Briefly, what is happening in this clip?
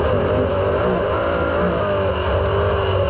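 Super sprint race car's engine heard through an onboard camera mounted on the car, its pitch rising and falling repeatedly as the throttle is worked, over a steady low rumble.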